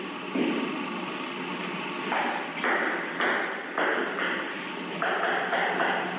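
Table tennis ball bouncing between points, against the background noise of the hall.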